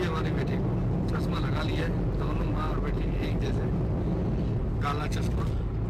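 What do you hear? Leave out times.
Loud steady low rumble of road and engine noise inside a moving car's cabin, with people talking over it.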